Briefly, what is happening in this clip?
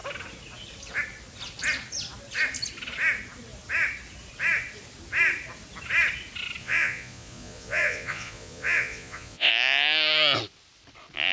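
A hornbill calling.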